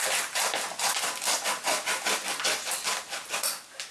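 Large scissors snipping along the edge of a plastic mailer bag, a quick run of crisp cutting crackles at about four or five a second that thins out near the end.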